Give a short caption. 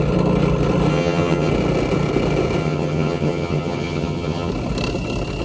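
Small benchtop drill press running steadily while its bit drills holes into a spruce block.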